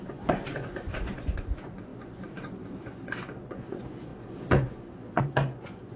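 Scattered light clicks and taps of handling at a table, with three sharper knocks about four and a half seconds in.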